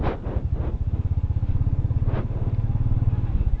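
Motorcycle engine running at low revs as the bike rolls slowly, a steady low beat of firing pulses.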